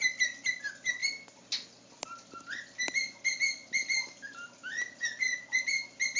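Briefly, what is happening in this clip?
Male cockatiel whistling a tune in four phrases of quick, short notes, with a few rising slides between them.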